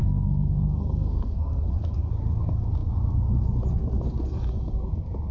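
Steady low rumble of a running vehicle, with faint clicks and rattles over it.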